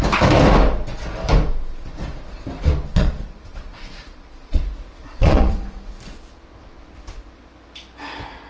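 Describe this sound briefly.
Stainless steel drop-in kitchen sink being lowered into its countertop cutout, scraping and knocking against the edge of the opening. Several knocks follow.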